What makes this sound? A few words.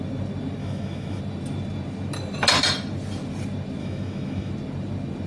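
scissors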